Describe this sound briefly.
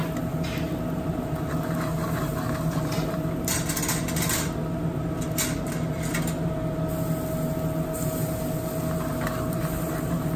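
Metal tongs clinking and scraping against an aluminium sauté pan as hamburger patties are turned in bubbling onion-and-mushroom gravy, in scattered short clanks.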